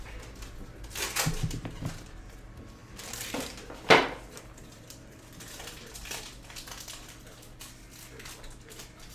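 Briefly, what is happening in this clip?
Baseball trading cards handled in a stack: cards sliding and flicking against one another as they are sorted, giving scattered swishes and light clicks.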